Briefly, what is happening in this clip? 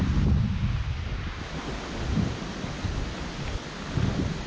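Wind buffeting the microphone of a handheld action camera.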